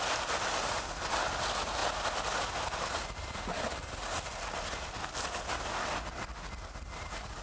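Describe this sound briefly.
Small sea waves breaking over rocks and washing up a sandy shore.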